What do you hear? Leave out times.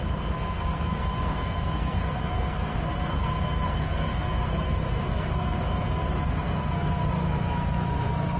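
Fendt 516 Vario tractor running a front-mounted Dalen snow blower under load, throwing snow and ice up the chute into a dump truck, over a low engine rumble.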